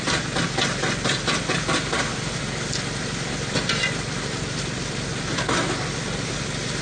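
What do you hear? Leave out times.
Steady hum of the high banker's water pump running, with water rushing through the sluice.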